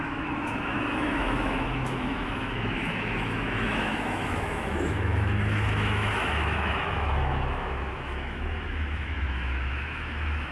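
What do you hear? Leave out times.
Road traffic: cars passing one after another under a constant low rumble, each one swelling and fading away.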